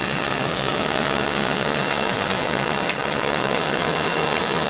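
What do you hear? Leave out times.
Bubble-type washing machine running with fish in it: a steady churning, rain-like rush of air-agitated water.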